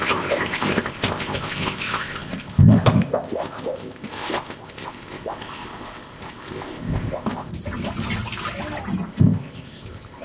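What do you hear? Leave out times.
Water running and splashing into a plastic jar in a stainless steel kitchen sink, with a few knocks of the jar against the sink.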